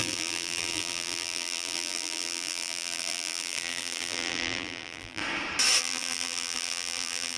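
Cordless power drill running as it drills into the wall. It runs steadily for about four seconds, dies away, and starts again about a second and a half later.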